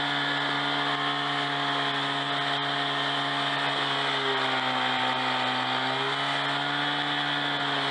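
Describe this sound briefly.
Polaris snowmobile engine running under load as it tows a wooden beam drag along the trail, its pitch dipping and recovering a few times.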